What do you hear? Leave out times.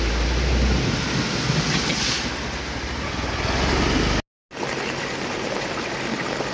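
Muddy floodwater rushing across a road in a steady flow.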